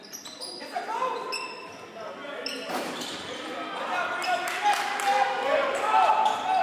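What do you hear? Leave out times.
A basketball game echoing in a gymnasium: the ball dribbling on the hardwood floor with sneaker squeaks and crowd chatter running throughout.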